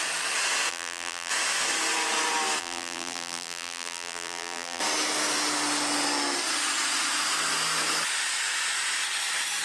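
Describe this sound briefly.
A power tool running continuously, with its pitch shifting in steps as the load changes.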